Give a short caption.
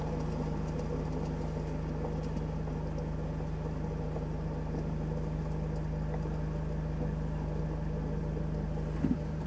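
Diesel engine of a Volvo heavy-haulage tractor unit running steadily at low revs as the truck crawls forward hauling a low-loader with a steam locomotive aboard.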